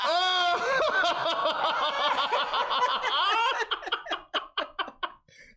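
Two men laughing hard: one long, high laugh that breaks up about four seconds in into a run of quick, short pulses that trail off.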